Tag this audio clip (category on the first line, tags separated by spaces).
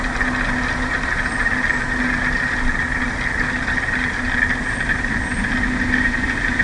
Soundscapes > Nature
modified-soundscape sound-installation nature data-to-sound soundscape Dendrophone phenological-recording